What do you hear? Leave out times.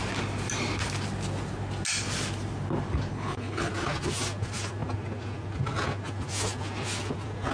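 Cardboard shipping box being handled and opened, with scattered knocks and taps.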